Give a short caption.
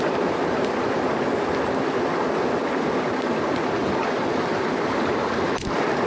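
Steady rush of flowing river water.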